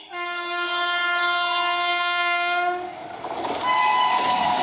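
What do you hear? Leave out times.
Train horn sounding two long blasts.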